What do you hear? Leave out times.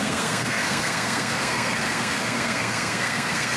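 Union Pacific freight train cars rolling past on elevated track: a steady low rumble of wheels on rail. Road traffic passes on the street below.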